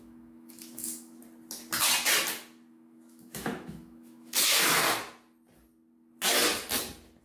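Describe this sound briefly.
Clear packing tape being pulled off the roll in rasping strips and pressed onto cardboard boxes, with the cardboard flaps and boxes knocked and handled between strips.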